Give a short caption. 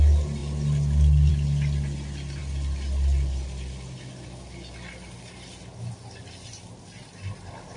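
Water from a garden hose spraying onto plants, a steady hiss with faint pattering and ticking.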